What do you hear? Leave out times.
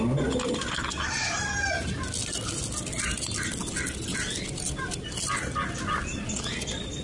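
Birds calling faintly in the background, mixed with crackling and rustling as hands unwrap a leaf packet.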